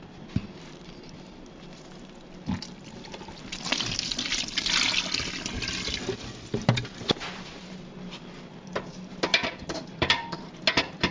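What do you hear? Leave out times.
Kitchen work sounds. Liquid pours briefly early on.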